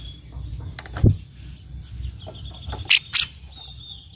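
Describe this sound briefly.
Grey-cheeked bulbul (cucak jenggot) calling.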